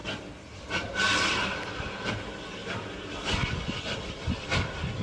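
Steam locomotive approaching slowly, with a run of exhaust chuffs at uneven spacing and a burst of steam hiss about half a second in.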